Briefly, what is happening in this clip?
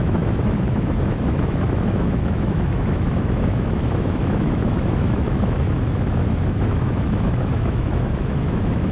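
Steady road and wind noise from a moving vehicle, with wind buffeting the microphone; a low rumble stays at the same level throughout.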